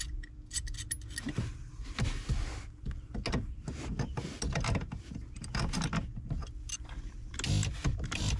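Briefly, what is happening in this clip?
Small pipe wrench clinking, knocking and scraping on the drive screw of a power seat motor as it is worked to turn the seized screw. The clicks come irregularly and in quick clusters.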